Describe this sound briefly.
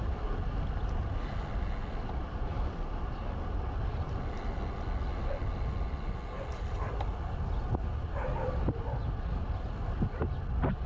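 Wind and road noise rushing over an action camera's microphone while riding a road bike, a steady low rumble.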